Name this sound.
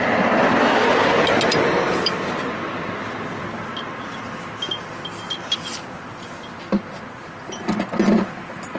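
traffic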